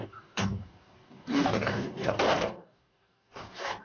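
Sharp knocks and clunks, with a longer scraping rub starting about one and a half seconds in, from car parts being shifted and shoved by hand.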